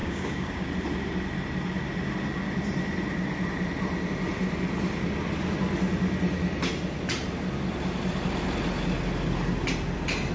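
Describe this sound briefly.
State Railway of Thailand diesel railcar train pulling out of the platform.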